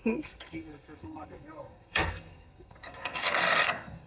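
A truck-mounted dog box door slammed shut once, a single sharp metallic bang with a short ring about two seconds in. About a second of rustling noise follows near the end.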